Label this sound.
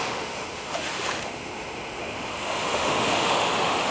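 ocean waves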